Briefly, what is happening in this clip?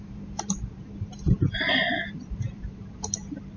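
Scattered sharp clicks of a computer mouse and keyboard, coming unevenly about a dozen times, over a faint steady hum.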